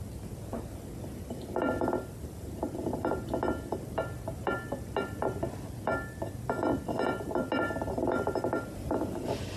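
Pink glazed ceramic plate and bowl being tapped, giving a run of short ringing clinks in an uneven rhythm that starts about one and a half seconds in and stops shortly before the end.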